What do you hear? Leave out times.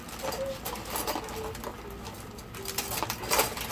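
Rummaging through small parts and tools on a workbench: scattered clicks, knocks and rustles, with faint short tones now and then.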